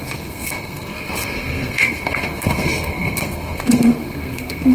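Light clicks and taps of a plastic acetate sheet and paper being handled and slid on a worktable, with the sharpest click about two seconds in.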